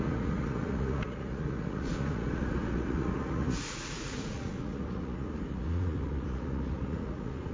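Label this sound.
subway train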